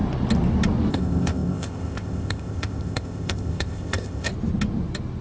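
Steady engine and road rumble inside a moving car's cabin, with a light ticking repeating about three times a second.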